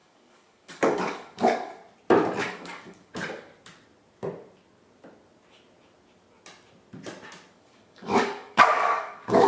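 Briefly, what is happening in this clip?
Pembroke Welsh Corgi puppy barking in play.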